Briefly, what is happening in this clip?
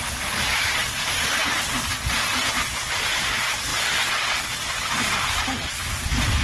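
Garden hose spray nozzle spraying water onto fish fillets in a stainless steel bowl: a steady hiss of spray splashing into the bowl.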